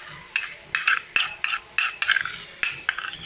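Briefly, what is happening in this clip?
A metal spoon scraping and tapping against a small bowl held over a glass as sugar is scraped out.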